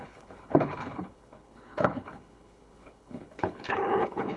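Hands handling a plastic RC truck body shell and items on a workbench: irregular knocks and taps, with a short stretch of rustling about three and a half seconds in.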